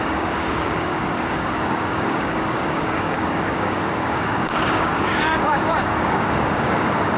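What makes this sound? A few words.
cricket bat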